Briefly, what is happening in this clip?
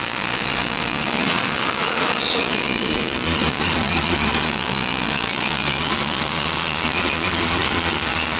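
Diesel engines of several ACE hydra pick-and-carry cranes running steadily under load as they lift a tanker.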